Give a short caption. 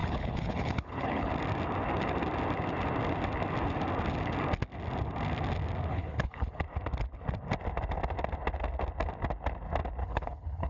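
Skateboard wheels rolling fast over asphalt, heard from a camera mounted on the board, with heavy wind rumble on the microphone.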